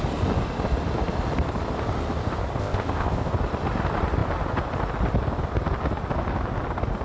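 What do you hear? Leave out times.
Wind rushing over the microphone and road noise from a vehicle moving fast along a street, a steady loud rush.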